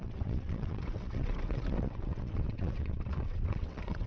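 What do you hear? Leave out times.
Wind buffeting a GoPro microphone on a fast mountain bike descent, with the tyres rolling over leaf-covered dirt singletrack and the bike knocking and rattling over bumps.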